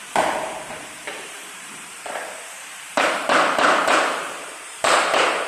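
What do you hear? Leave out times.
Sharp knocks on wooden floor planks being knocked and pressed into place over foam underlay: about a dozen irregular impacts, some in quick runs of three or four, each ringing briefly with an echo.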